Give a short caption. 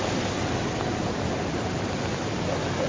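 Steady rushing noise of floodwater and rain.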